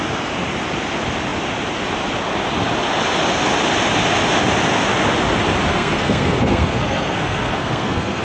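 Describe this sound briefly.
Ocean surf breaking and washing over rock ledges, a continuous rushing that swells louder a few times as bigger waves come in, with wind buffeting the microphone.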